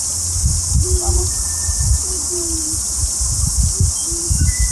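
Cicada chorus: a steady, dense, high-pitched drone.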